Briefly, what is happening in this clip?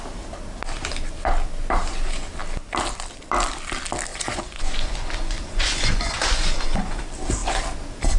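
Flour being stirred into dough with wooden chopsticks in a stainless steel mixing bowl: irregular soft scraping and crunching.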